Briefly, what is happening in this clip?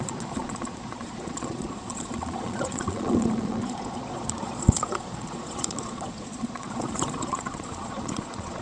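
Muffled underwater water noise heard through a submerged camera.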